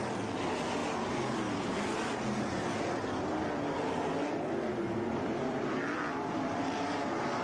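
Winged sprint car engines at racing speed on a dirt oval: a continuous loud engine sound whose pitch keeps rising and falling as the cars run through the turns and down the straight.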